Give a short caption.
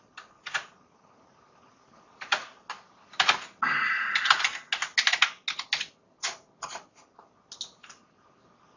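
Typing on a computer keyboard: runs of quick keystroke clicks separated by short pauses.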